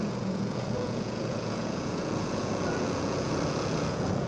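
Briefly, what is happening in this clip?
Motorcycle engine running under way in city traffic.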